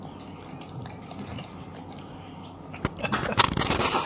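Bulldog licking up pumpkin puree: a quick run of wet, smacking licks starting about three seconds in.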